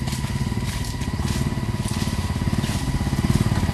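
Small Honda step-through motorcycle's four-stroke single engine running at low speed as the bike rides up toward the microphone, getting steadily louder.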